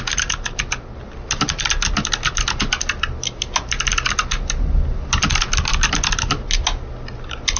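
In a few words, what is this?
mechanical keyboard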